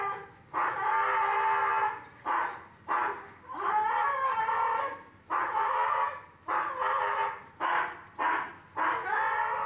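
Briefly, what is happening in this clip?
Three-month-old Belgian Malinois puppy whining, a run of drawn-out, wavering high cries broken by short yelps.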